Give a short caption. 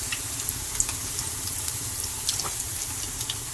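Shrimp-and-cheese fritters shallow-frying in hot oil.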